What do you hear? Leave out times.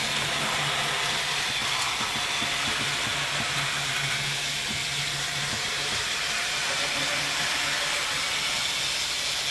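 N gauge model diesel locomotive running along the track.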